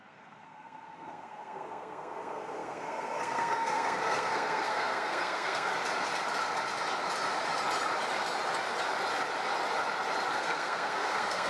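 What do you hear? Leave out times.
Electric freight train of container wagons passing at speed.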